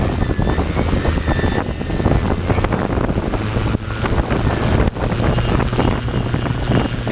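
Quadcopter drone's motors and propellers running with a steady low hum, their downwash buffeting the drone's own camera microphone in a rough, gusty rush of noise.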